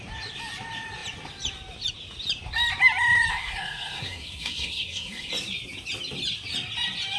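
A pen of young chickens peeping and chirping over and over, short high chirps throughout. Two longer, drawn-out chicken calls, each lasting over a second, come near the start and again about three seconds in.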